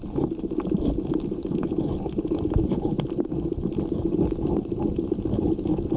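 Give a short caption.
Underwater reef sound heard through a camera housing: a steady, muffled rumble of moving water, scattered with many small clicks and crackles.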